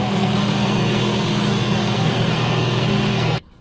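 Cordless jigsaw cutting through a sheet of plywood, the motor running steadily as the blade saws through the wood, then stopping abruptly about three and a half seconds in.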